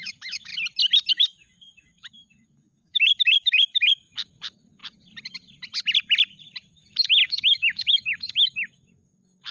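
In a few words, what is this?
bulbul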